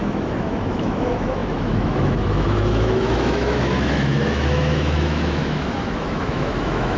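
Hybrid double-decker bus passing close by and pulling away, its engine hum heavy in the low end and a thin whine rising in pitch as it accelerates, over street traffic noise. The sound breaks off sharply near the end.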